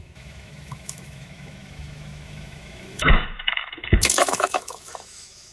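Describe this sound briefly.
Car tyre rolling onto and crushing brittle objects.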